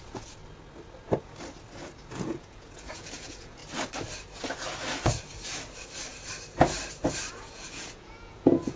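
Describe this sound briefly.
Hands working a round of yeast dough on a floured wooden board: a cloth pulled off, the dough pressed and patted, with soft rubbing and rustling and a few sharp knocks against the board.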